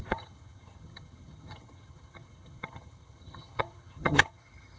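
Irregular clicks and knocks of handling noise from a hand gripping and moving a fake sword close to the microphone. A few knocks carry a short ringing tone, and the loudest comes about four seconds in.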